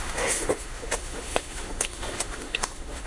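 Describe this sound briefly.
Braised spicy pork elbow torn apart by gloved hands: wet, sticky squelching and tearing of the soft skin and meat, full of small wet clicks.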